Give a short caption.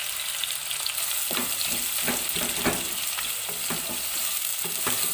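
Sliced red onions sizzling in hot cooking oil in a pan.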